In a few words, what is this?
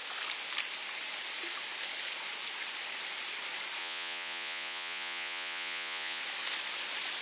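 stream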